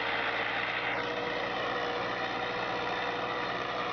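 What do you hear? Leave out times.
NH Dabang 85 tractor's diesel engine running steadily under load as it pulls a disc harrow through ploughed soil.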